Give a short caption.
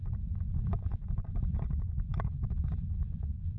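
Inside a car driving on a dirt road: a steady low rumble of engine and tyres, with frequent short knocks and rattles as it goes over the rough surface.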